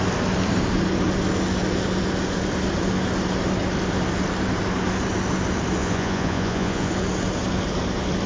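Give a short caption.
Steady low hum of a hydroelectric powerhouse's turbine-generators, mixed with the rush of fast-flowing water.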